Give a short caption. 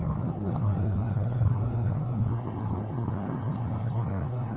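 Crows cawing over a steady low rumble, with a thin, steady high whine.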